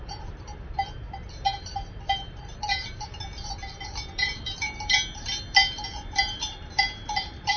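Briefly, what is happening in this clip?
Cowbells on grazing cows clanking irregularly and continuously as the animals move their heads while feeding, each clank ringing at a mid pitch.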